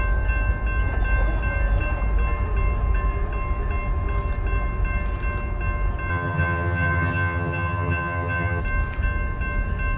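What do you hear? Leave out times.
Union Pacific SD70ACe locomotive horn sounding the grade-crossing signal as the train approaches.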